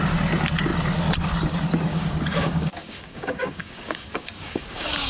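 Steady low hum of a small boat motor that cuts off abruptly about three seconds in. A cast with a baitcasting rod follows, and the reel's spool whirrs briefly near the end.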